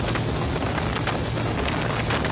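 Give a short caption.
A vehicle engine running steadily while driving, a low drone mixed with wind and tyre noise.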